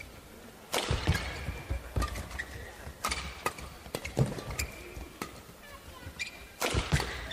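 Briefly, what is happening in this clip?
Badminton rackets striking the shuttlecock in a fast doubles rally.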